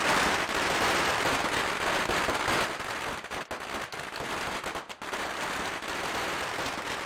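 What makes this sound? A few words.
firecrackers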